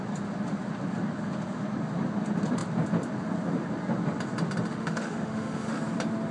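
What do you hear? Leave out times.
Cabin noise of a Shinkansen E2 series train running at speed: a steady rumble with a thin whine that slowly rises in pitch as the train gathers speed.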